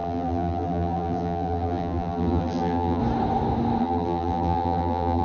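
Doha Metro train running at speed, heard from inside the front car: a steady rumble with a humming tone. It enters a tunnel about two and a half seconds in, where it grows slightly louder and a lower hum joins.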